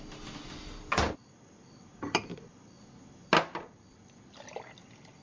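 Kitchen handling sounds: a hard thump about a second in, then two sharp clinks of glass or crockery, with a fainter clink near the end.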